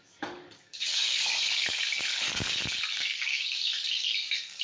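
A few light knocks, then hot oil in a steel kadai bursts into a loud sizzle about half a second in as spices are dropped in by hand, and keeps sizzling and crackling steadily.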